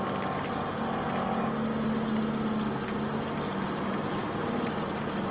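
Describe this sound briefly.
Cabin noise inside a 2015 MCI D4505 motorcoach cruising on the highway: the steady drone of its Cummins ISX diesel engine, with tyre and road noise and a few faint rattles.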